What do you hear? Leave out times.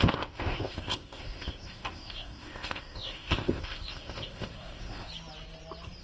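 Chickens peeping and clucking.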